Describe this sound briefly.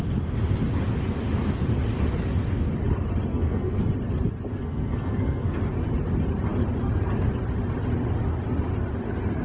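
Diesel-hauled train running, its wheels clattering over rail joints in a quick, uneven stream of clicks over a steady low engine drone.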